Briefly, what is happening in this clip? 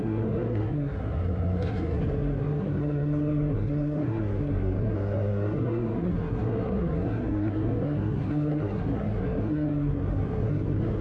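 A vehicle engine running while driving, its pitch rising and falling smoothly as engine speed changes.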